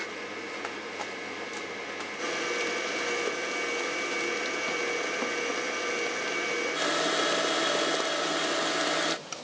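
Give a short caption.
A small machine motor running with a steady whir. Its sound changes abruptly several times.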